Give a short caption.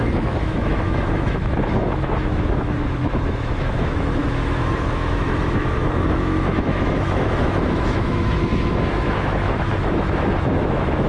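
Motorcycle engine running under way, its pitch rising and falling several times as the rider accelerates and eases off, over a steady rush of wind on the microphone.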